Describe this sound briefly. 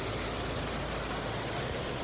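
Steady rushing of a waterfall pouring into a pool, heard close by.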